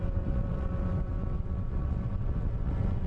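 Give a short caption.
Mazda Miata track car's engine heard from inside the cabin, running at full throttle in fourth gear at around 5,000 to 5,600 rpm, its pitch climbing slowly.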